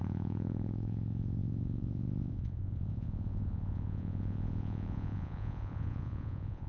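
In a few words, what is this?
motorcycle engine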